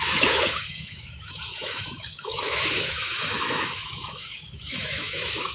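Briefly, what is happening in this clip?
Small waves washing onto a sandy beach.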